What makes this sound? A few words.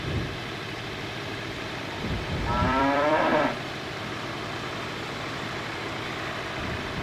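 cow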